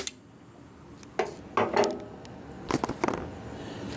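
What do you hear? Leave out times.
An Arrow PT23G 23-gauge pneumatic pin nailer firing pins into plywood.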